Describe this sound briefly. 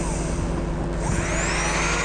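Rotary glass-engraving drill with a hard black rubber wheel running against a crystal vase, giving a steady high whine.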